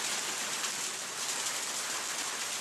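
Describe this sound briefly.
Heavy hailstorm: hailstones pelting the ground and surfaces in a dense, steady clatter.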